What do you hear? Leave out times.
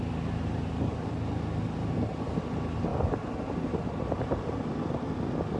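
Engine of a small vehicle running steadily while it drives along a street, heard from on board.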